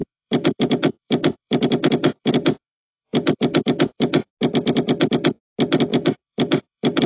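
Computer keyboard being typed on: quick runs of key clicks broken by short pauses, with dead silence between the runs.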